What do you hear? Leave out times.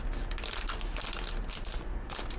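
Thin clear plastic Happy Meal toy bag crinkling and crackling in irregular bursts as hands pull it open and work the toy out.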